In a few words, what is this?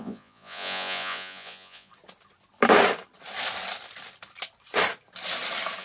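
water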